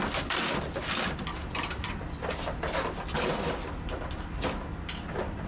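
Metal scraping and clanking as a tour-pack luggage rack is worked onto a Harley-Davidson's rear fender mounts by hand, where it is catching on the fender. Two loud scrapes come in the first second, then shorter scrapes and clicks every second or so.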